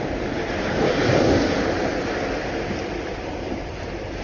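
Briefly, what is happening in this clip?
Gentle waves from a calm sea washing onto the shore: a steady surf hiss.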